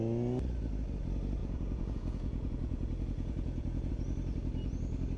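Motorcycle engine accelerating, its pitch climbing for about a second before dropping sharply at a gear change, then running on steadily at lower revs with a fast, rough pulse.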